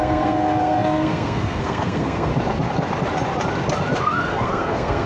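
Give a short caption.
Electric local train running with its doors open, wheels rumbling on the track.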